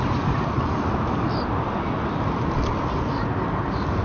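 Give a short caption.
Steady rushing background noise on the microphone.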